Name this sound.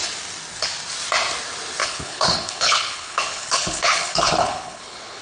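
wok stirring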